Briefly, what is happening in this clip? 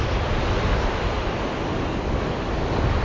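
Sea surf washing on a sandy beach, mixed with wind rumbling on the camera microphone.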